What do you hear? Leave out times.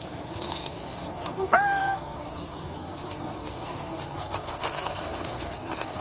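Garden hose spraying water onto a wall and the plants beneath it, a steady hiss of spray. Three short high calls stand out over it.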